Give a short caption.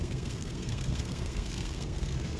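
Rain falling on a vehicle, heard from inside, over a steady low engine and road hum. The sound keeps on evenly throughout.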